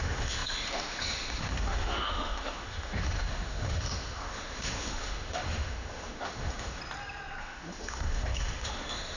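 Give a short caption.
A table tennis ball clicking off paddles and bouncing on the table during rallies and between points, with low thuds mixed in.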